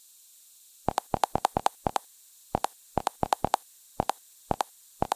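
Android TV menu navigation clicks: short quick double ticks, one for each step the highlight moves down an on-screen menu. They come in quick runs with short pauses, starting about a second in.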